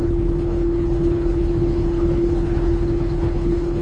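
Parked jet airliner on the apron giving off a steady hum at one constant pitch over a low rumble, as from an aircraft's running ground or auxiliary power.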